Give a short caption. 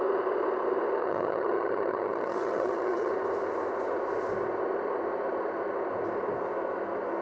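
Gauge 1 model train rolling along the track: a steady, even running noise from the wheels and drive, with a few faint clicks.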